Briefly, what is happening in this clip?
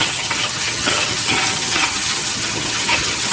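Stir-frying in a wok: chillies, garlic, ginger and spring onion sizzling in hot oil while a metal spatula scrapes and tosses them.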